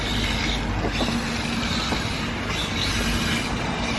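Steady outdoor background noise, a low rumble and hiss with a faint steady hum, and a few light clicks as the plastic chassis of a radio-controlled truck is handled.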